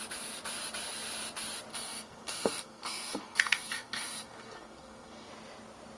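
Aerosol can of clear coat spraying in a quick series of short hisses, about two a second, that stop about four and a half seconds in.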